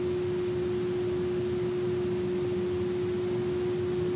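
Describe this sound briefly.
A faint steady hum at one constant pitch over quiet room tone.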